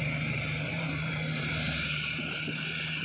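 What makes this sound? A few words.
truck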